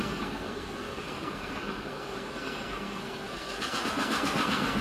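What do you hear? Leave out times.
A freight train of autorack cars rolling past at close range, heard from inside a car: a steady rumble and clatter of steel wheels on the rails.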